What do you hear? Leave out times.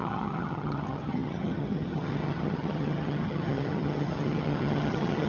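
A siren wails up and down briefly.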